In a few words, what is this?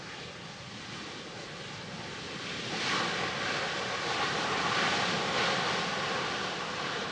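jet airliner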